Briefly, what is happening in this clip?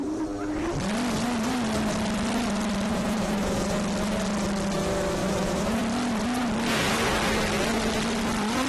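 FPV racing quadcopter's brushless motors buzzing loudly, heard through the onboard camera, the pitch rising and falling with the throttle.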